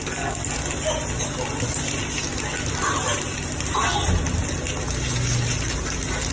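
Corn appe batter balls sizzling in oil in a cast-iron appe pan, a steady crackling hiss, while they are turned over with forks to brown the other side, with occasional light scrapes of the forks in the pan.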